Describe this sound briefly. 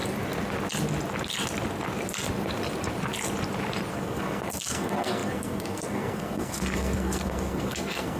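Close-miked chewing of masala-fried hard-boiled eggs, with many sharp, irregular mouth clicks and smacks.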